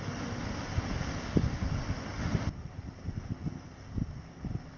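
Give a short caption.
Wind buffeting the microphone outdoors, a gusty, uneven low rumble.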